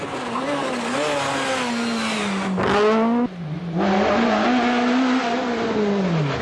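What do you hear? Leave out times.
Rally car engines revving hard through the gears, the pitch climbing under acceleration, dropping at each shift and falling away on braking into corners. The sound changes abruptly several times as one car gives way to another.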